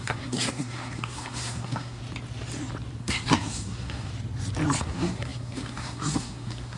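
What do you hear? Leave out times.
Long-bodied dog squirming and rolling on its back on a carpet, making irregular scuffs, rubs and clicks of its body and mouth, over a steady low hum.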